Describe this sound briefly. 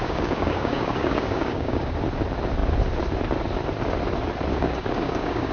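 Heavy rain pouring down in a dense, steady hiss.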